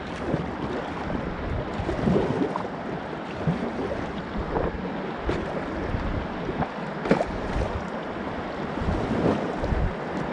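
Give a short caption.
Whitewater rushing around a kayak, with irregular paddle splashes and wind buffeting the camera microphone.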